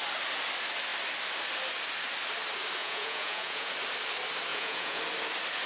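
Steady, loud rush of falling water from a waterfall close by.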